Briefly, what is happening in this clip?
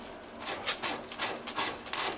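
A cat digging in a plastic litter box, its paws scraping through the litter in quick strokes. The scratching comes in several spells with short pauses between them.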